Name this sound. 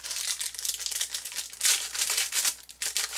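card pack wrapper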